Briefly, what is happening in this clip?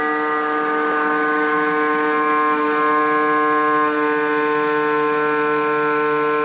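CNC milling machine's 12.7 mm three-flute end mill at 7000 rpm, feeding at 1000 mm/min with a 5 mm depth of cut and 3 mm stepover, cutting a metal block under flood coolant.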